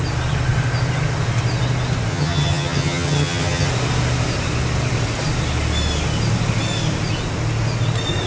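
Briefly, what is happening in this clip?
Small birds chirping in the background.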